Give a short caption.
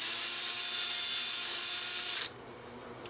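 Cordless drill spinning a wire brush against the valve area of a 2003 Honda Shadow 750 cylinder head, cleaning off rust. The motor's whine wavers in pitch as it works.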